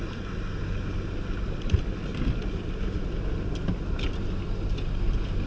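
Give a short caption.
Boat motor running steadily.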